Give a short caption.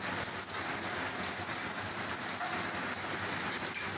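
Heavy rain mixed with hail, pouring and pelting down in a steady downpour.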